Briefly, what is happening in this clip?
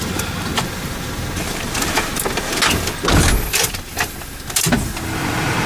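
Clicks and knocks from inside a Land Rover's cabin over a low steady rumble.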